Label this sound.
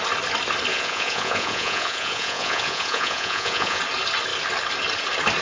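water tap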